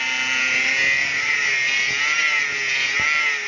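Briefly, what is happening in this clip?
Electric angle grinder with a thin abrasive cut-off disc cutting through steel rebar, the motor's whine wavering in pitch as the disc bites.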